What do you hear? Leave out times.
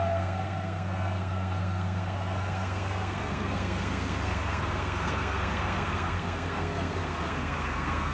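Small crawler bulldozer's diesel engine running steadily, a low, even drone.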